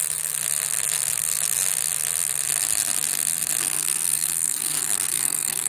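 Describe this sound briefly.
Wire-feed welding arc running a bead along a butt joint in steel flat bar.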